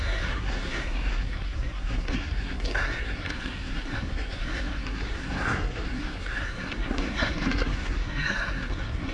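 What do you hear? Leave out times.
Mountain bike descending a rough trail, heard from a handlebar-mounted GoPro: wind rumbling on the microphone under a steady rattle and clatter from the bike.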